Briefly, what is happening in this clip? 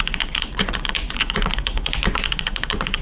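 Continuous fast typing on a clear polycarbonate Obliterated75 mechanical keyboard with an FR4 plate, lubed Alpaca linear switches with TX films and JTK Vostok-1 keycaps: a dense, steady stream of keystroke clacks.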